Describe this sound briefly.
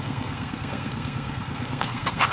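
Wet squishing of green pulp squeezed by hand in a plastic strainer, with its juice trickling into a bowl.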